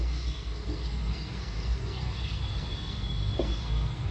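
Marker writing on a whiteboard, with a few soft taps and strokes, over a steady low hum and a run of quick, high chirps.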